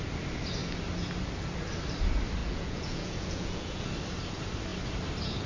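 Steady outdoor background noise with a few short, faint high chirps and a soft low thump a little over two seconds in.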